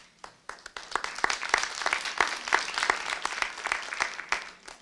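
Audience applauding, picking up about a second in and dying away near the end.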